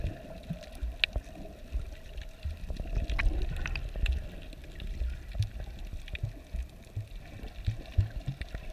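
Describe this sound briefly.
Water heard from under the surface: muffled sloshing and bubbling, with scattered sharp clicks and a wavering muffled hum.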